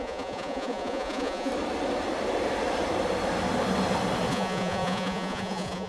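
A Class 142 Pacer two-car diesel railbus passes close by. Its underfloor diesel engines and wheels on the rails grow louder to a peak about three and a half seconds in, then fall away sharply near the end as the last car goes by.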